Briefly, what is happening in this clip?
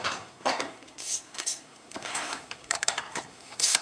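Small socket ratchet clicking in short strokes as it runs down the nuts that hold the air filter housing and carburetor on a Honda GX31 engine. Faint clicks of the nuts and parts being handled come first.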